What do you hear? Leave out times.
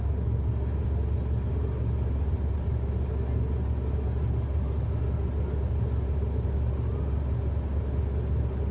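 Caterpillar C13 ACERT diesel engine of a 2009 NABI 40-foot suburban bus, heard from on board, running at a steady idle.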